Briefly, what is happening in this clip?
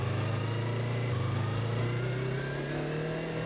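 2019 Yamaha YZF-R25's 249 cc parallel-twin engine running as the bike is ridden about, its note rising and falling several times with the throttle and road speed.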